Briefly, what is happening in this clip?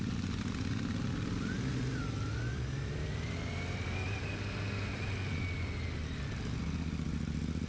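Kawasaki Z900's inline-four engine pulling at low road speed.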